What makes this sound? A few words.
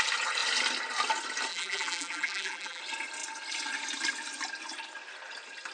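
pouring water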